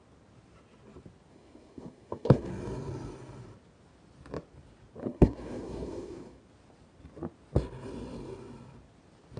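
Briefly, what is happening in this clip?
An embroidery needle popping through taut hooped fabric.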